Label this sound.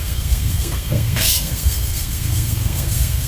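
makeup brush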